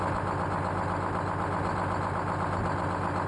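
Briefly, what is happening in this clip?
1959 GMC truck's Detroit Diesel two-stroke diesel engine idling, heard close from beneath the engine.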